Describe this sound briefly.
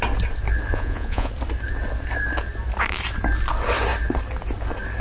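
Close-up mouth sounds of a person eating saucy noodles: slurping strands in off a fork and chewing with wet smacks and small clicks, one mouthful after another.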